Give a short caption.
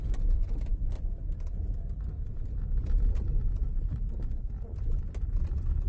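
Loud, low rumble of wind and road noise that swells and eases unevenly.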